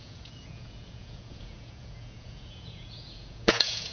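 Gamo Silent Cat break-barrel spring-piston air rifle fired once, about three and a half seconds in: a sharp crack followed a split second later by a second crack, then a short fading tail.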